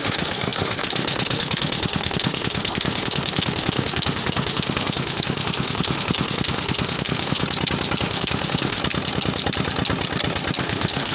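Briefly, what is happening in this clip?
20 hp Nayab diesel engine running steadily with a fast, even beat, driving a water pump through a flat belt.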